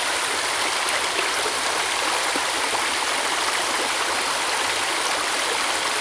中路坑溪, 桃米里 Puli Township - Brook
Brook
Zoom H2n MS+XY
Puli Township, 投68鄉道73號, 13 July, 07:41